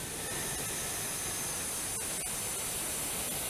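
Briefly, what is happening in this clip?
Steady, even hiss, strongest in the high range, with no distinct tones or impacts.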